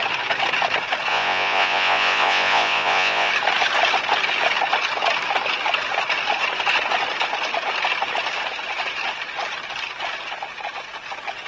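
Steady sound of running water, a dense patter of small splashes, fading out over the last few seconds.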